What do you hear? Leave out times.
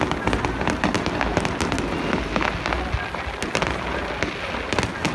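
Fireworks display: aerial shells bursting in an irregular run of sharp bangs and crackles.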